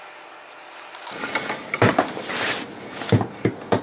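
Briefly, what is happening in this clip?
Small hand tools being handled on a wooden workbench.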